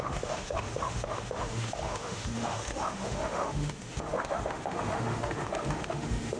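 Wooden spoon stirring thick green-corn angu in a heavy aluminium pot: repeated scrapes and wet slaps as the stiffening corn dough is worked against the pot. The angu is thickening and starting to set on the bottom but is not yet cooked.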